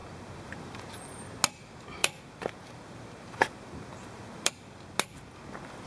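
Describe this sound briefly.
Wrench tightening the lug nuts on a truck wheel.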